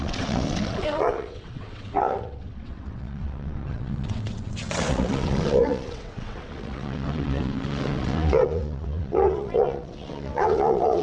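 Dogs barking in short yaps, scattered at first and then in a quick run near the end, with a rush of splashing water about four and a half seconds in as a dog swims in the pool.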